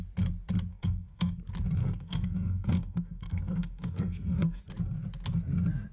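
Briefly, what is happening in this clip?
Milling machine quill being worked down and up to drive a keyway cutter through a steel bore, shaping an internal keyway stroke by stroke.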